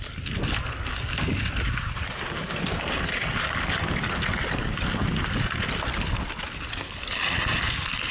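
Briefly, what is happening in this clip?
Wind buffeting the microphone of a camera on a moving bicycle: a steady low rumble.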